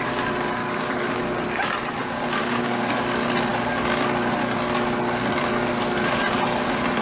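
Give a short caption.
A vertical slow juicer's motor runs with a steady hum while it presses fruit and vegetables.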